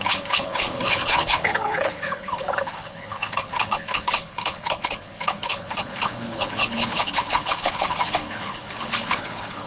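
Small handmade wooden hand plane rasping along an edge in quick repeated strokes, about three a second. The strokes ease off around two and a half seconds in and stop near the end.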